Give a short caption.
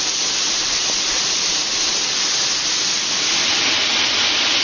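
Urami-ga-taki waterfall running heavy with extra water from recent rain: a steady, dense rush of falling water and spray.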